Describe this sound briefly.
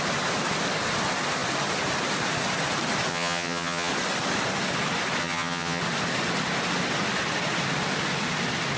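Steady, even background hiss of outdoor ambient noise with no distinct events in it.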